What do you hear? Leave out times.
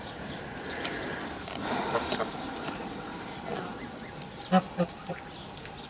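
Domestic geese honking now and then, a few calls at a time.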